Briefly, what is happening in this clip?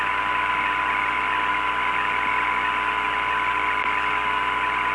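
Steady hiss and a faint steady hum-like tone of the Apollo 17 air-to-ground radio channel between transmissions.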